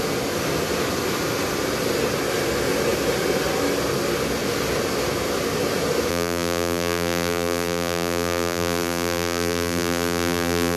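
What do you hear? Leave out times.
Handheld hair dryer running steadily, blowing over a customer's freshly cut short hair.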